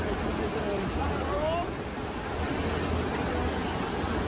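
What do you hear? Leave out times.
Steady rushing of water pumped up the ramp of a FlowRider sheet-wave machine as a bodyboarder rides it, with a few faint voices calling in the background.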